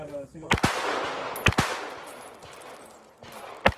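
Pistol shots from an Alien Retro open-class competition pistol: three quick pairs of shots, the two in each pair about a tenth of a second apart, spread over about three seconds, each pair followed by a short echo.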